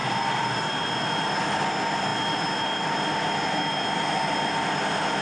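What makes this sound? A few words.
jet engine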